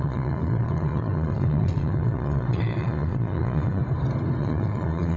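Steady low rumble of a car driving at highway speed, its road and engine noise heard from inside the cabin.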